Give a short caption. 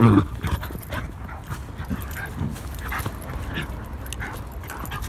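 Two dogs, a Shiba Inu and a curly-coated poodle-type dog, play-fighting on grass: panting and scuffling throughout.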